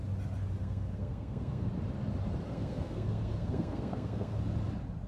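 Boat engine droning steadily under the rush of water and wind buffeting the microphone; the rushing hiss eases about four and a half seconds in, leaving the engine hum.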